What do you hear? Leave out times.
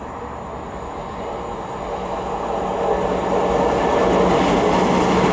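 Mainline diesel locomotive running light engine past.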